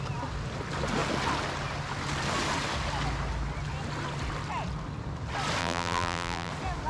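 Small lake waves lapping and washing against the shore, swelling and fading about every three seconds, over a low wind rumble on the microphone.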